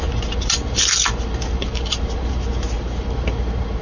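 A plastic glitter jar being opened by hand: a sharp click about two-thirds of a second in, then a brief rustle of its paper wrapping being torn away, followed by a few faint small handling ticks.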